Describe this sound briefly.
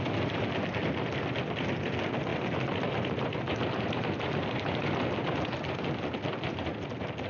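Studio audience applauding.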